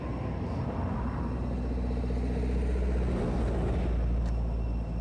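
A motor vehicle engine running with a low rumble, growing louder around the middle and then easing off.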